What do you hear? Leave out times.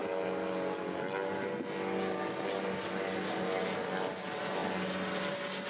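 Engines of radio-controlled model aircraft droning in flight.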